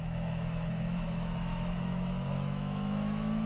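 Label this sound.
motorcycle engine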